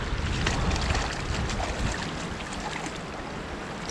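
Wind buffeting the microphone in gusts, easing after about two seconds, over the steady rush of river water.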